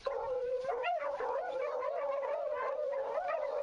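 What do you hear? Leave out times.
A pack of beagles baying together in a continuous chorus of overlapping, wavering voices, the cry hounds give when running a rabbit's scent line.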